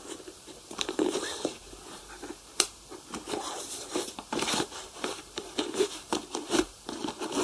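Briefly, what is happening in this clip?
Shoe polishing: leather rubbed in irregular, quick strokes, with occasional sharp clicks.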